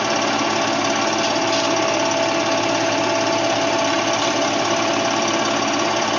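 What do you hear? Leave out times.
Home-movie film projector running, a continuous mechanical whirr with a faint steady whine.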